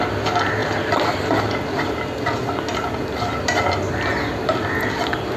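Slotted spatula stirring chopped cashews and pistachios toasting in a little ghee in a non-stick pan: faint scraping with a few light clicks and taps.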